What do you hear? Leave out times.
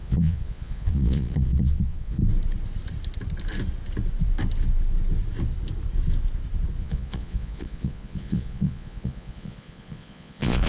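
Hands working under a pickup's hood: irregular clicks, knocks and low thumps as the plastic cover of the TIPM fuse box is closed and wiring is handled.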